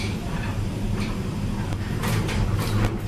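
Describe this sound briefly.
1993 Tepper diagonal traction glass elevator car travelling along its inclined rails, heard from inside the car: a steady low hum with scattered clicks and knocks.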